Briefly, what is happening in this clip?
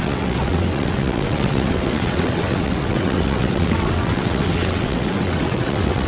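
Steady wind buffeting the microphone over water noise on open water, with a faint low engine hum underneath.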